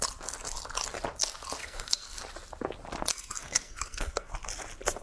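Close-miked biting and chewing of a soft, cream-filled bread roll, with many short, sharp wet mouth clicks.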